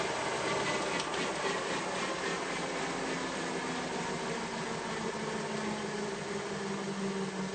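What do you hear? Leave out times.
Wahoo KICKR ROLLR smart trainer at a sprint, with the bike's rear tyre spinning on its rollers and the drivetrain running in a steady, loud whir.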